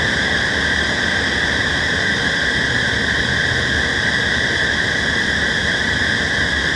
Königsbrücker Str., Dresden, Deutschland - MDR Luefter5
5 screeching fans in front of the MDR radio & television
recording with Zoom H3 VR
Sachsen, Deutschland, 29 September 2020